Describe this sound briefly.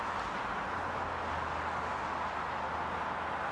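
Freight train of coal hopper cars rolling past: a steady rolling noise of steel wheels on rail, with a few faint low hums coming and going.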